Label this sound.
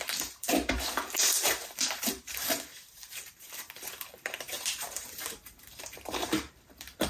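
slime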